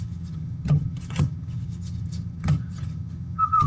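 Trading cards being handled on a desk: four sharp snaps as cards are flipped and squared in the hand, irregularly spaced, over a steady low electrical hum. A short whistle-like tone sounds near the end.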